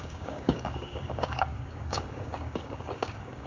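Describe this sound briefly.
Close-up chewing of a mouthful of rice and curry eaten by hand, with many sharp mouth clicks. Fingers mix rice on a metal plate.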